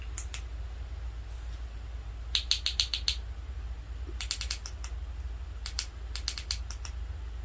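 Small push-buttons on a USB ring light's inline controller clicking as they are pressed, in quick runs of several presses, as the light's power, brightness and colour modes are tried. A faint low hum lies underneath.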